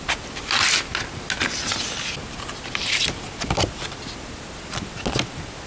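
A plastic CD jewel case being opened and handled, with several sharp clicks and short rustles of a paper insert card being slid out from over the disc.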